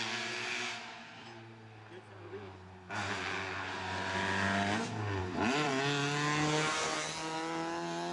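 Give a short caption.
Fiat Palio rally car's engine revving hard, its pitch sweeping up and down again and again with throttle and gear changes, over several separate passes.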